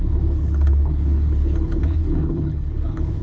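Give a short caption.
Sport-fishing boat's engine running with a steady, loud low rumble while the boat holds a marlin alongside.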